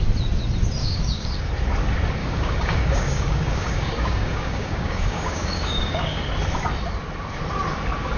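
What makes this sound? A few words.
forest ambience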